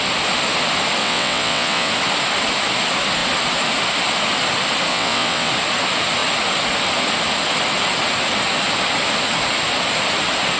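Steady, unbroken rush of river water pouring down a small cascade, the river running high after rain.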